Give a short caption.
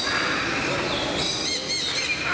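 Parrots screeching: a dense run of shrill, overlapping calls.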